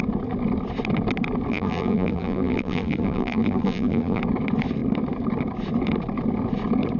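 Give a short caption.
Mountain bike's knobby tyres rolling over a dirt and gravel road: a steady rumble with constant small rattles and crunches, and wind on the microphone.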